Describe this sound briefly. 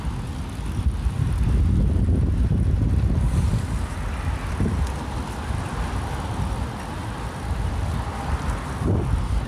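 Wind buffeting the microphone of a camera carried on a moving bicycle.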